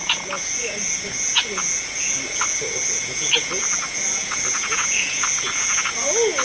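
Frogs and insects calling together: steady high-pitched insect trills with a pulsing buzz over them, and sharp click-like frog calls about once a second.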